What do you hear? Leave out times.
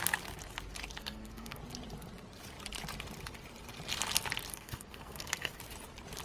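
Clear slime mixed with snowflake-shaped holographic sequins, stretched and squeezed by hand, making dense crunchy, crinkling crackles.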